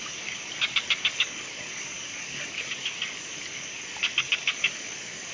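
Night-time animal chorus: a caller repeats short trills of five to seven quick pulses about every second and a half, over a steady high hum.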